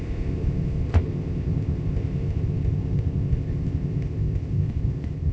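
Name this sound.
car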